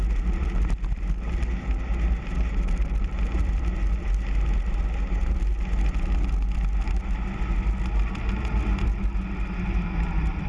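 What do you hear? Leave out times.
Wind rushing over the camera microphone on a fast bicycle descent, mixed with the steady hum of the mountain bike's all-terrain tyres rolling on asphalt, pumped to over 3 bar.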